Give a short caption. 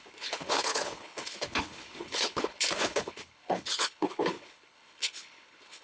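Cordless nail gun driving nails into wooden siding boards.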